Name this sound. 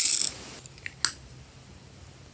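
plastic beads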